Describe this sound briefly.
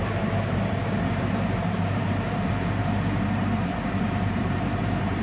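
Steady industrial machinery noise with a strong low hum, constant throughout: the background drone of a power plant around an opened feedwater heater.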